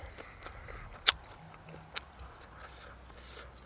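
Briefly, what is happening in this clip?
A person chewing and biting roast duck close to the microphone.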